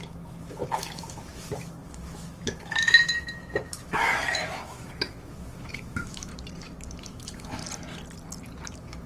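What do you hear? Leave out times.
Close-up eating sounds: small clicks of a spoon and chopsticks on the bowl, sips of the stew broth and wet chewing of soft kimchi pork-cutlet stew with rice.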